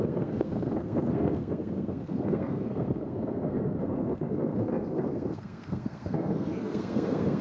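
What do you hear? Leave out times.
Wind buffeting the microphone over the low running of a diesel-electric locomotive, NS 2200 class No. 2278, as it approaches along its carriages.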